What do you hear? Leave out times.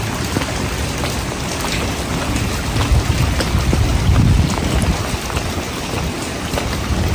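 Storm runoff water rushing and trickling down a mud-covered street, with rain pattering.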